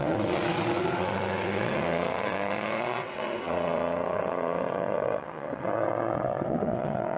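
Ford Mustang engine revving hard under acceleration on an autocross course, its pitch climbing and then dropping sharply twice, about three seconds in and again about five and a half seconds in, before climbing again.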